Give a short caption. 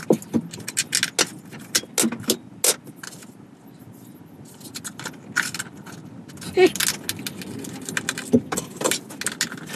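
A plastic battery-powered LED lamp being taken apart by hand on a wooden tabletop: scattered clicks, taps and small rattles of its plastic casing, a small screwdriver and its AAA batteries being handled and set down.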